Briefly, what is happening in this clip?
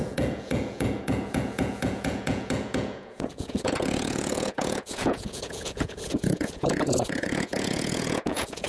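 Nails being driven with a DeWalt hammer into a 2x4 pine frame set under a subfloor.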